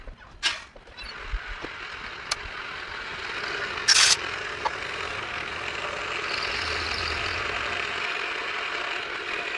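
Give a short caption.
Milling machine running a 3/16-inch end mill at about 1120 RPM, cutting a radius while a stepper motor turns the rotary table under it: a steady machine noise, with a few sharp clicks.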